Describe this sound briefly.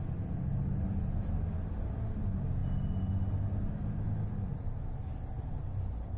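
Interior noise of a Mercedes-Benz Citaro city bus under way: a steady low engine drone with road and tyre noise.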